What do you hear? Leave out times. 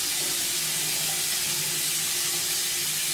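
A bathroom door shuts with a low thump.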